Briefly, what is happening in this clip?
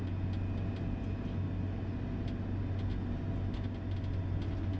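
JCB Fastrac tractor's diesel engine running steadily under way, heard from inside the cab.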